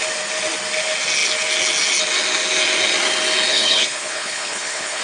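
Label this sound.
power tool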